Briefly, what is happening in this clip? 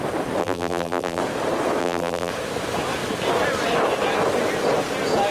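Steady rushing of a ferry's churning wake behind the stern, with wind buffeting the microphone.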